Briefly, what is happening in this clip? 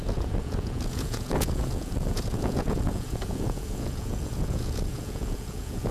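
Loud wind buffeting on the microphone of a moving bicycle, a constant low rumbling roar with a few sharp knocks.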